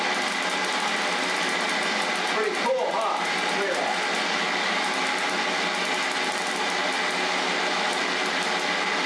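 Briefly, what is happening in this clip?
Motor-driven belt of a Van de Graaff generator running with a steady, even whine that has several overtones, with faint irregular ticks from high-voltage sparks jumping to a bare arm.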